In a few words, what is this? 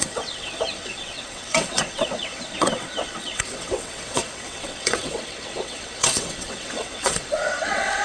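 wooden stems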